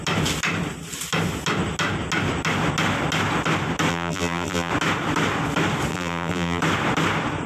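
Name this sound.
hammer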